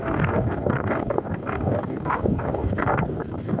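Wind buffeting the microphone in a rough, fluttering rush, heaviest in the low end, which cuts off abruptly near the end.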